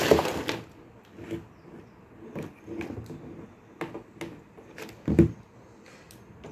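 Scattered clicks, taps and knocks of small makeup containers and caps being handled and set down on a desk, with a short rustle about half a second in and a louder knock just before five and a half seconds in.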